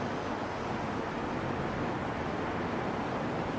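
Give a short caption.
Steady city street traffic noise: cars running and passing, with a few short pitched tones rising above it.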